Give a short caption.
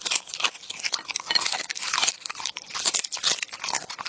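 A corgi chewing and crunching food.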